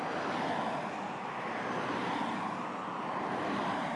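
Motor traffic passing close by on a main road: tyre and engine noise swells and stays loud, with a small van going past near the end.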